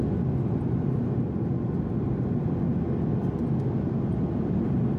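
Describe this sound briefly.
Airbus A330-300 airliner heard from inside the cabin during landing: a steady, loud rumble of engines and rushing air.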